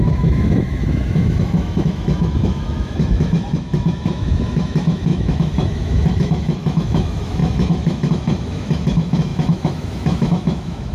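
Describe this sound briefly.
Electric trains in the station. A London Underground S7 Stock train pulls away, its traction motors giving a rising whine over a heavy rumble. Its wheels make rapid clicking over the rail joints.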